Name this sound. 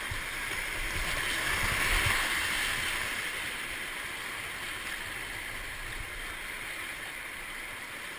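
river rapids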